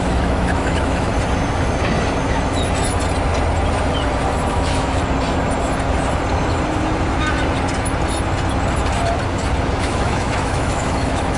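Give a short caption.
Diesel engines of heavy earthmoving machinery and loaded dump trucks running steadily.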